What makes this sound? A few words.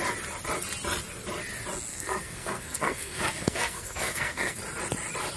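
dog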